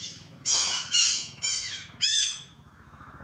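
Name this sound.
animal call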